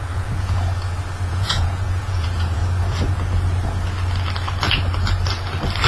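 Plastic packaging of a screen protector pack being handled, with scattered crinkles and crackles a few times, over a steady low electrical hum.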